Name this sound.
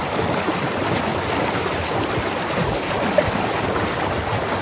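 flowing water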